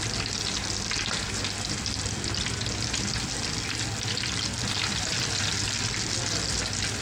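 Cornflour-and-maida-coated boneless chicken pieces deep-frying in hot oil in a kadai on medium heat: a steady sizzle with fine crackles.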